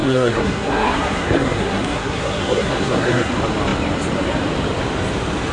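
Indistinct voices of people talking over a steady background noise, with a brief tone about half a second in.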